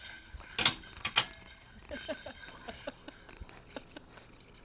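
Two sharp knocks about half a second apart, about a second in, followed by fainter scattered taps and light clatter.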